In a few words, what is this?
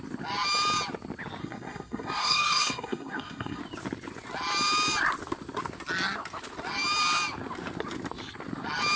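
goose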